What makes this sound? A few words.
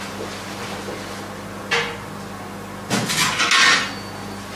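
baking tray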